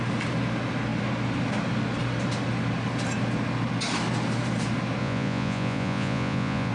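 Steady low background hum, with one sharp knock about four seconds in and a few faint clicks around it.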